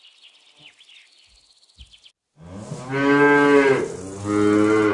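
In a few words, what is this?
cow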